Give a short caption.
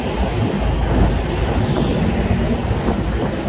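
Wind buffeting a smartphone microphone aboard a moving double-decker heritage tram, over the steady rumble of the tram running and of road traffic alongside.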